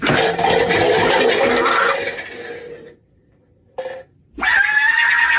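A quacking Donald Duck-style voice squawking in two outbursts: a long noisy one through the first half, then after a short pause a shorter held squawk near the end.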